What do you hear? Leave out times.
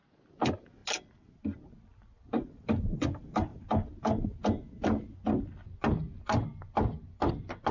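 Two single chopping strikes.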